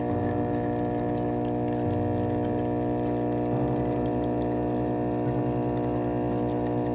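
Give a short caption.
Gaggia Cadorna Prestige super-automatic espresso machine's pump running as it pushes water through for a shot: a steady hum of several constant tones.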